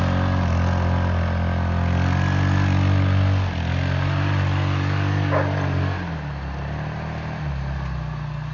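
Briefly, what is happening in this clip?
150 cc automatic ATV engine revving up and down as the quad is ridden through snow, its pitch rising and falling with the throttle.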